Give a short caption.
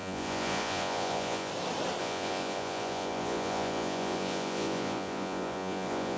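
Istobal M'Start rollover car wash at work: its rotating brushes scrub the car under water spray, with the gantry machinery running, a steady wet swishing rumble.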